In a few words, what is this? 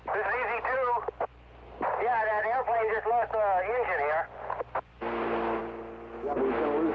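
radio voices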